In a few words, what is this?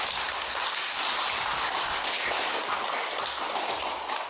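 applause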